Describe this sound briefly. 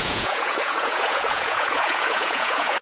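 River water rushing over the steps of a weir, a steady, full rush from deep to high.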